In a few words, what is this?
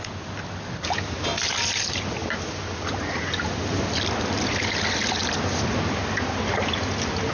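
water splashing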